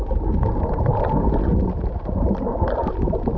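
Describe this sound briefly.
Underwater noise picked up by a camera held below the surface.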